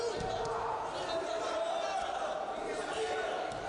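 Indoor arena sound of a wrestling bout: voices calling out and talking in a large hall, with a few dull thuds, one near the start and one near the end.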